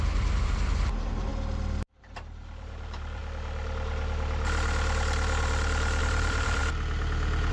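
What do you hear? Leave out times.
Bobcat S205 skid-steer loader's diesel engine running steadily while spreading gravel.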